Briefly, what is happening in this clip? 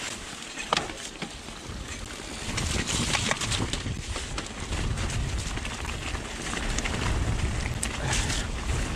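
Giant Trance full-suspension mountain bike descending fast on a wet, rocky trail: wind rumbling on the camera microphone, tyres hissing and splashing through standing water, and frequent clicks and clatters from the bike over rocks.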